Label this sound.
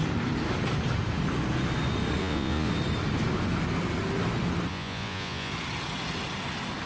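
traffic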